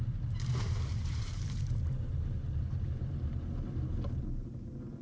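Outboard boat motor idling with a low rumble that cuts off about four and a half seconds in. A brief rushing noise, lasting about a second, comes about half a second in.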